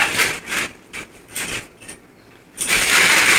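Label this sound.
plastic bag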